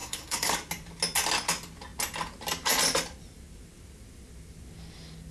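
Clinking and rattling of small hard objects, such as tools, being handled on a workbench for about three seconds, then it stops, leaving a faint hum.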